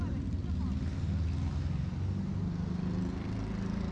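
A loud, steady low engine drone with a wavering hum.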